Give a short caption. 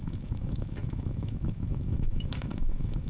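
Wood fire crackling in a fireplace: scattered sharp pops and snaps at irregular intervals over a steady low rumble.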